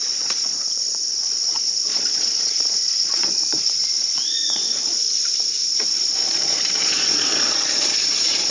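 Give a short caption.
Steady, shrill chorus of rainforest insects, a continuous high drone held at two pitches.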